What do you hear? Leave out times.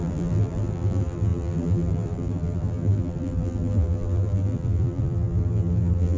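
Yamaha MT-07's parallel-twin engine running under way, heard from the rider's seat.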